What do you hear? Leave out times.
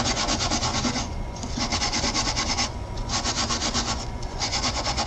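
Small brush scrubbing a phone logic board with alcohol, cleaning off flux residue and debris after chip replacement.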